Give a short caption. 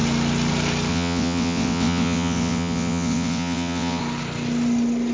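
Billy Goat debris loader's Briggs & Stratton Vanguard 18 hp V-twin engine and vacuum fan running at a steady high speed.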